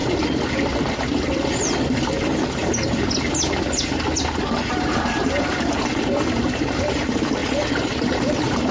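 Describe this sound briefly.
Small birds chirping at intervals.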